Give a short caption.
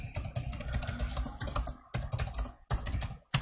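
Computer keyboard typing in quick runs of keystrokes.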